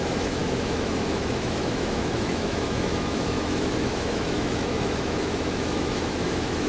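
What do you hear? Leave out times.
Steady, loud workshop background noise.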